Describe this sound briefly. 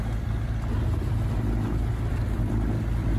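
Bulldozer's diesel engine running hard, a loud, steady low engine note.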